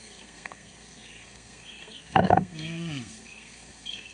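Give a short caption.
Birds chirping and singing steadily in the background.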